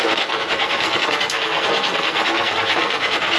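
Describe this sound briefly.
An aluminium foil pan of stovetop popcorn being shaken back and forth over a propane camp-stove burner: a fast, steady rattle and sizzle of kernels and oil in the pan as the corn heats towards popping.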